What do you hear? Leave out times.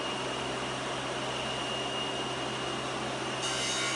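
Robotic grinding and cutting cell deburring metal castings: steady grinding and cutting noise from the tool spindle, with a constant high whine over a low hum.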